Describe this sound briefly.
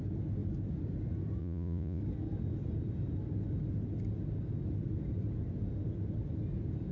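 Steady low rumble inside an airliner cabin while taxiing: the jet engines running at low power as the wheels roll along the taxiway.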